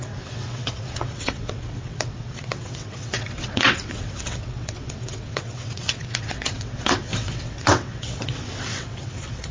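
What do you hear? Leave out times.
Trading cards being handled on a table: light scattered clicks and rustles, with a few sharper clicks and taps.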